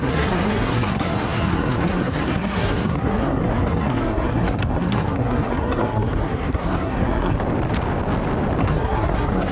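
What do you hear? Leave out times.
Motorcycle being ridden: steady wind noise on the microphone, with engine and road noise beneath it.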